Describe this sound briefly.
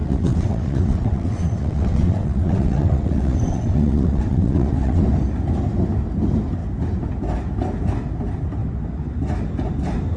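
Articulated city trams passing close by on street track: a steady rolling rumble with the wheels clicking over the rail joints.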